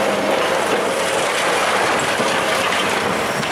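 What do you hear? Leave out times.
High-reach demolition excavator's hydraulic crusher jaws breaking up the concrete floors of an apartment block: a continuous loud crunching and clattering of concrete and falling rubble.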